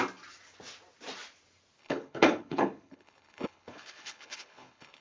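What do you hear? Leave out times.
Tools and workshop items being picked up, set down and put away: irregular knocks, clunks and short rattles, with quiet gaps between them.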